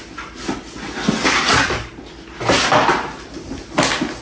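Rustling and handling of gift packing: a plastic bag and cardboard boxes shifted about on a table, in several short rustles, with a sharp knock near the end.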